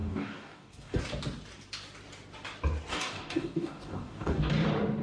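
Plastic spray bottles of cleaning products knocking and clattering as they are picked up and set down on a cabinet shelf and into a plastic bin, with a louder knock about four and a half seconds in.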